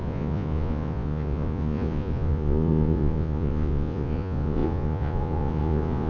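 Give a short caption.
A crowd of honeybees buzzing over the open frames of a hive: a steady, even hum with a faintly wavering pitch.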